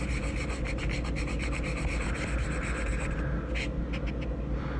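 A rubber eraser rubbing quickly back and forth on paper, erasing the pencil guidelines from under an inked drawing. The strokes are rapid and continuous at first, then thin out to a few lighter strokes after about three seconds.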